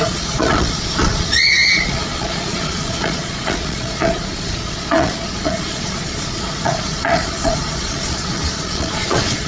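A spoon stirring and scraping ground meat frying in a stainless steel pot: a low steady sizzle with irregular knocks of the spoon against the pot. A brief high-pitched squeak sounds a little under two seconds in.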